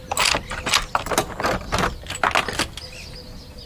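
A door's lock and handle being worked: a run of irregular clicks and rattles lasting about two and a half seconds as the locked door is unlocked and opened.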